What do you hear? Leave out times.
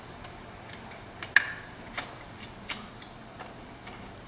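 Hospital transport stretcher's mechanism clicking as a lever at its base is worked.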